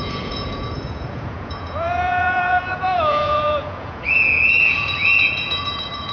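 Two short, shrill blasts of a railway guard's hand whistle, the departure signal for the steam train. They follow a longer, lower tone that dips in pitch about three seconds in.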